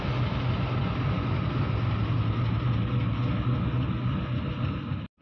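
WDG4G diesel-electric locomotive passing close by, its GE V12 diesel engine running loud and steady with a strong low hum. Near the end the sound cuts off abruptly and comes back quieter.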